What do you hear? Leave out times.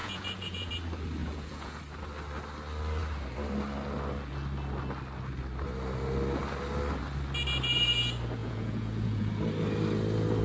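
SRK 400 motorcycle's parallel-twin engine and exhaust under way, its pitch climbing as it accelerates and falling back as the throttle closes, several times over.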